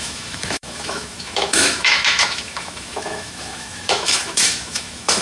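A handful of irregular mallet knocks on a pit bike's plastic bodywork, the loudest about two seconds in, as a part is tapped into place.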